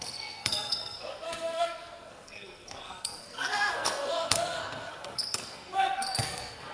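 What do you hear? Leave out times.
Indoor basketball game in a large echoing hall: a basketball bouncing on the hardwood court, with players shouting to each other.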